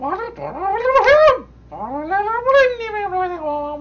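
A puppet character's high, wordless whining voice: two long wails, the first rising and arching over about a second and a half, the second rising and then falling away.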